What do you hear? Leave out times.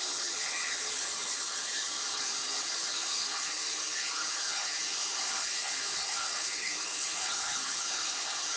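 Cordless circular saw ripping lengthwise through an eight-foot sheet of three-quarter-inch pressure-treated plywood.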